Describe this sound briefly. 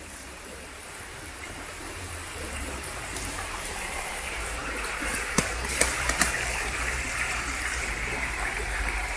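Steady rushing of a forest stream, its level shifting from shot to shot.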